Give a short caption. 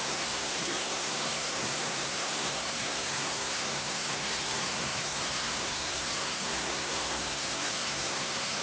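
Multnomah Falls: a large waterfall's falling water making a loud, steady rush of noise with no change in it.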